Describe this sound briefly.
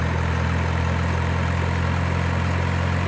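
Truck engine sound running steadily with a deep drone, its pitch creeping slowly upward.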